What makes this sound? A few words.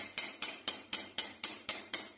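hammer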